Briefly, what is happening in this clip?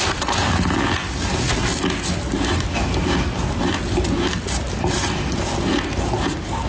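Freezer frost crunching in a dense, continuous run of crackles as gloved hands squeeze and pack it into a lump and it is chewed.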